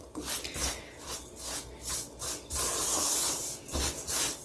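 Spatula stirring and scraping crumbly wheat-flour cookie dough in a metal bowl, in repeated rough strokes about three a second, with one longer scrape a little past the middle.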